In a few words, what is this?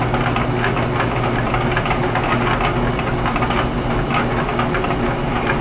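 hum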